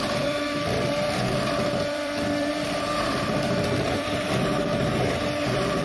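Electric hand mixer running with a steady motor whine, its twin beaters whisking sponge-cake batter of beaten eggs and sugar in a plastic bowl.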